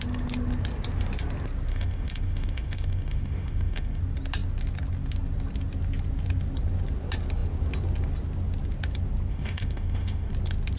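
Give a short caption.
Wood fire crackling in a homemade double-combustion (secondary-burn) fire pit.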